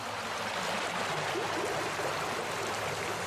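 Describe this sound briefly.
Sea surf on a beach.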